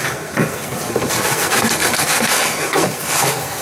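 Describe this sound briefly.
Knife slicing raw tahr meat on a wooden cutting board: soft cutting and rubbing.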